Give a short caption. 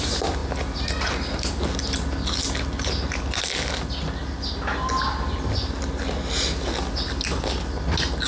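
A toddler biting into and chewing a soft white-bread sandwich: irregular small mouth clicks and smacks, a few louder ones scattered through.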